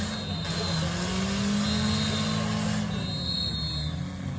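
Demolition derby car engines running and revving hard, several at once, over a constant rumble. The pitch swells up and falls back over a couple of seconds.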